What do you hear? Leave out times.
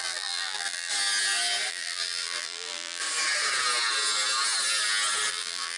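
Angle grinder with a thin cut-off disc cutting a steel rod clamped in a bench vise, throwing sparks.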